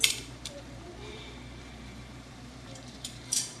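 A metal spoon clinking against a stainless steel pot twice near the start and a few times again near the end, over the faint steady hiss of a pot of shrimp at a rolling boil.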